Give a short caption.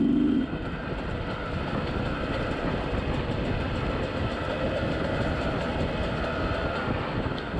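Two-stroke dirt bike engine under way on a trail, its revs rising and falling several times as the rider works the throttle.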